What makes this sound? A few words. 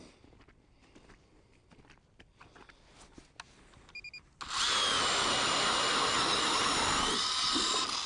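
ice auger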